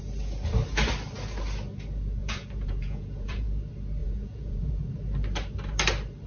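PVC-coated multi-strand house cable being handled and drawn along a tape measure on a wooden worktop: a few scattered light knocks and rustles over a steady low hum.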